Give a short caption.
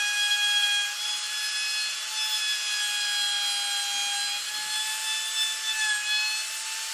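A DCA electric plunge router running at full speed and cutting into a wooden frame: a loud, high steady whine that dips slightly in pitch as the bit bites.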